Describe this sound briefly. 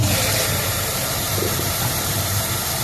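Kitchen tap running into a cup, filling it with water.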